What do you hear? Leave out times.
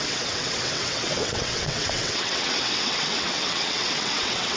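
Shallow rocky river rushing over stones: a steady water noise, with a few faint splashes and knocks from wading through it.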